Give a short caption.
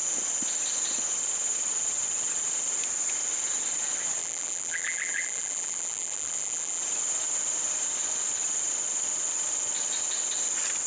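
A steady, high-pitched chorus of insects droning without a break.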